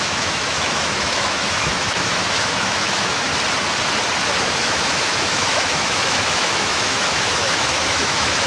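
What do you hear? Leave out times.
Water from a long fountain wall, pouring down the wall into its channel and splashing from a row of jets: a steady rush of falling water.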